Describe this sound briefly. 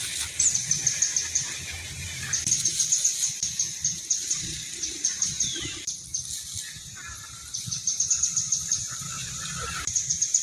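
Forest ambience.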